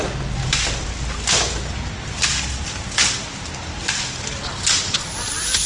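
An Asian elephant whacking bundles of leafy stalks against the ground with its trunk: six sharp slaps about a second apart. About five seconds in, this gives way to a steady hiss of water spraying over the elephant.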